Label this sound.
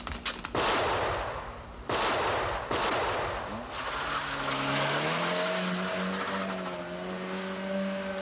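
gunshots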